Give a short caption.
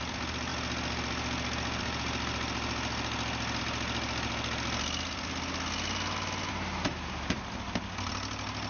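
Wisconsin VP4 air-cooled flathead V4 engine running, its speed shifting a couple of times, with a few sharp pops. The owner says it is running way out of time and short of fuel.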